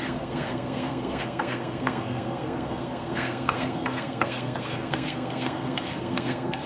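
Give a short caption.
Many short, quiet rubbing and scraping strokes of a thin wooden slat being worked by hand, over a faint steady low hum.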